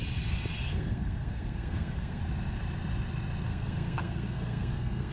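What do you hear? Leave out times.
Forklift diesel engine running and working close by.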